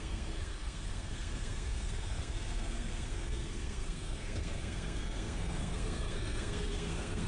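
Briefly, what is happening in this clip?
iRobot Roomba robot vacuum running on a tile floor: a steady whir of its suction motor and brushes.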